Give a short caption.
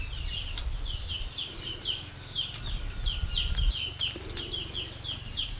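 Kitten meowing.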